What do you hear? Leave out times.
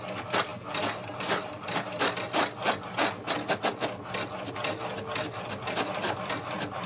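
HP DeskJet 2655 inkjet printer printing a page: a dense, irregular run of clicks and rasps from the print carriage and paper feed over a steady motor hum, as the sheet is fed out.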